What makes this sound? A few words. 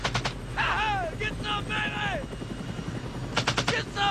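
machine gun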